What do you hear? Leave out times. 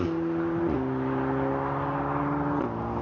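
Audi S3 8V's turbocharged 2.0 TFSI four-cylinder on an aftermarket Milltek exhaust, accelerating away hard. The exhaust note climbs in pitch.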